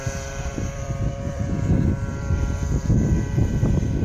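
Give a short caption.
DLE 20cc single-cylinder two-stroke gasoline engine on an RC model plane, opened up from idle to full throttle for takeoff.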